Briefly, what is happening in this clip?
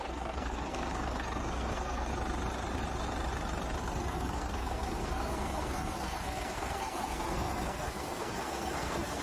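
Helicopter overhead: steady rotor and turbine noise over a heavy low rumble.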